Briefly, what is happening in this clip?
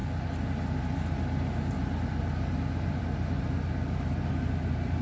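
Chicken broth with sautéed onion and celery bubbling in a pot on the stove, a steady rumble with an even hiss as it heats toward a boil.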